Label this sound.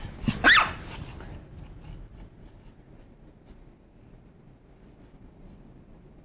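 dog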